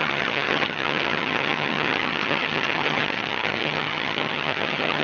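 Heavy rain pouring steadily onto flooded, muddy ground, the drops splashing into standing water.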